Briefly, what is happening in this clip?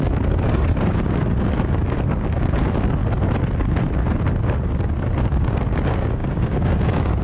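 Steady wind buffeting the microphone of a moving camera, mixed with road and traffic noise.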